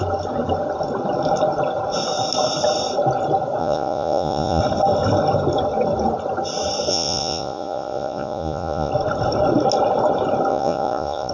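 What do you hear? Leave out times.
Scuba diver breathing through a regulator underwater.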